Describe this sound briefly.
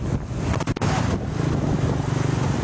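Motorbike engine running while riding in traffic, with wind buffeting the microphone.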